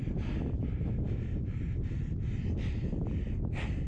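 Wind buffeting the microphone on an exposed snowy ridge, a loud steady rumble, with a rhythmic hiss about three times a second riding over it.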